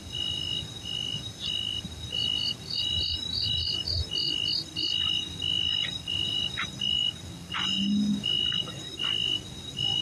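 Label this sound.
insects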